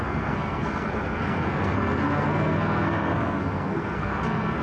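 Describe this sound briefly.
A motor vehicle running along a city road, heard from inside the cabin: steady engine rumble and road noise.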